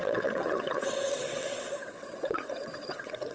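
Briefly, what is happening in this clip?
Scuba diver's regulator breathing heard underwater.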